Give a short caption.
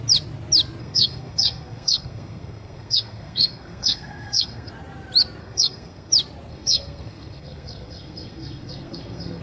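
Brown-throated sunbird (kolibri kelapa) singing.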